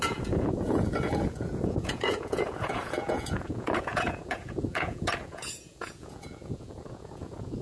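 Stainless steel tumblers and a steel ladle clinking against each other on a plastic tray as they are handled and set out, a string of sharp metallic clinks that thin out about six seconds in.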